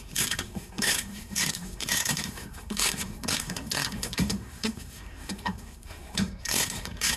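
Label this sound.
ratchet wrench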